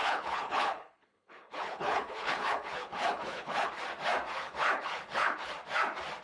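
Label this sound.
hand saw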